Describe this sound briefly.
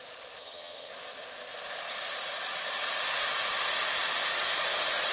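Compressed gas hissing from a cylinder valve into a 36-inch foil balloon as it inflates.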